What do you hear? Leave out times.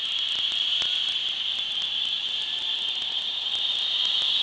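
Trauma helicopter's turbine engines running on the ground with a steady high-pitched whine, while fainter tones slowly rise in pitch and the sound grows a little louder as the helicopter winds up for takeoff.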